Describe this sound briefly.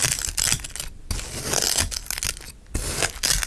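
A knife slicing again and again through packed kinetic sand, giving crisp, gritty crunches in quick repeated strokes.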